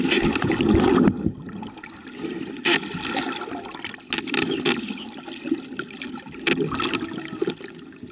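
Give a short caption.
Muffled underwater water movement and gurgling.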